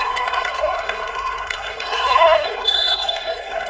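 Live sound of a basketball game on a hardwood court: a basketball being dribbled, with short sneaker squeaks on the floor in the middle and later part.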